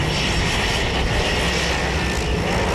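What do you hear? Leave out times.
Cessna Grand Caravan's single turboprop engine running as the aircraft taxis past: a steady propeller drone with a turbine whine.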